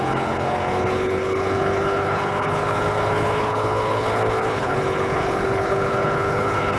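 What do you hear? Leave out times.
LMP3 prototype's Nissan V8 heard from the cockpit at full throttle, revs held high and edging up through upshifts.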